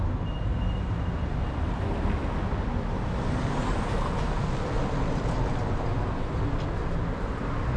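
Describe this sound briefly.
City street traffic: motor vehicles running and passing.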